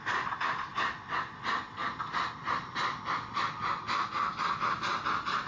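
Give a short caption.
Steam locomotive sound from an ESU LokSound V5 micro decoder in a Roco model of DR class 93 tank engine 93 822: a steady, rhythmic beat of exhaust chuffs over a continuous steam hiss as the engine runs with its train.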